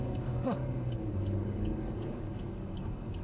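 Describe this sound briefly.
Car cabin rumble of engine and tyres as the car picks up highway speed.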